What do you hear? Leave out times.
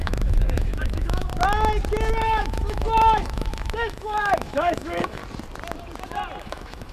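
Field hockey players shouting short calls across the pitch, with sharp cracks of sticks striking the ball scattered throughout.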